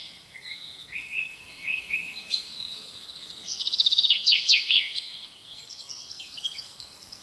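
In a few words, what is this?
bird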